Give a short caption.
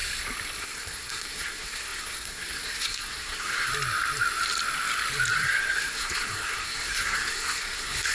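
Fast river water rushing through whitewater rapids.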